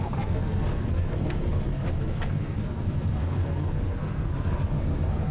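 Car cabin noise while driving: a steady low rumble of engine and tyres with wind noise, and a few light clicks in the first half.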